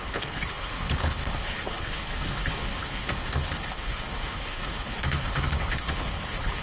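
Computer keyboard keys being typed, faint, in sparse irregular keystrokes with pauses between them.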